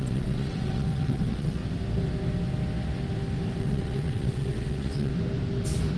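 Running noise inside a moving electric passenger train: a steady low rumble with faint, even hum tones above it, and two brief high sounds near the end.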